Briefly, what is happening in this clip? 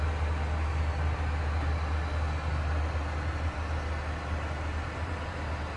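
Steady in-flight cabin noise of a Boeing 737-800 airliner heard inside its lavatory.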